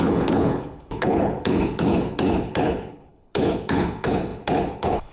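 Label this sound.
hammer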